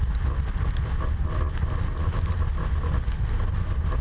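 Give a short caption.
Typhoon wind buffeting the microphone with a constant low rumble, and heavy surf breaking on the rocks.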